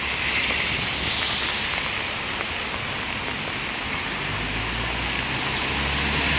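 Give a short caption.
Double-decker bus standing at a stop with its engine running.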